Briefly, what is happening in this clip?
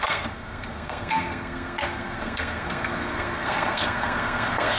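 Light, irregular metallic clicks and taps of a hex key working the stem faceplate bolts while a drop handlebar is set in the stem clamp.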